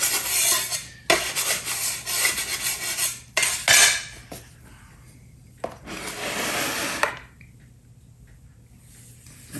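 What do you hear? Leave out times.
Metal bench scraper scraping pie dough loose from the countertop while the dough is rolled onto a wooden rolling pin.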